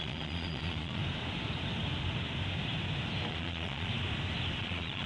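Steady low rumble of a distant Alsthom diesel-electric locomotive approaching with its train, mixed with wind on the microphone and a few faint bird chirps.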